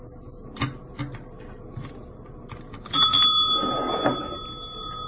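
Chrome service bell on a tabletop, struck by a cat's paw about three seconds in: a sharp ding that rings on with a steady, slowly fading tone. A few soft taps come before it, and a short muffled noise follows just after the strike.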